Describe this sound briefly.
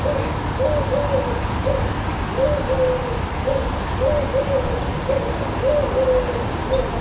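Wood pigeon cooing.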